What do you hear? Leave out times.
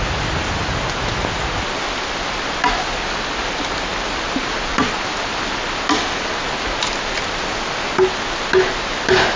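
Machete chopping into a green bamboo pole: sharp, irregular chops, some in quick runs with a short ringing note, over a steady background hiss.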